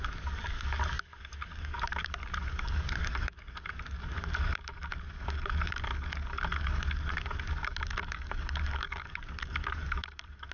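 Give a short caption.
Riding noise from a Suzuki Burgman 650 maxi-scooter at speed in heavy rain. A low wind rumble buffets the microphone, tyres and spray hiss on the wet road, and many sharp ticks come from raindrops striking the camera.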